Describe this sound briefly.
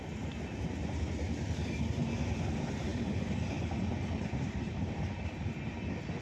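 Indian Railways express train passing at speed.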